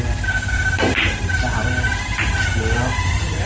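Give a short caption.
Carom billiards shot.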